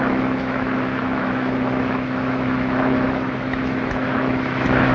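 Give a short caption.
Steady drone of a twin-engine propeller airplane's engines, holding one even pitch.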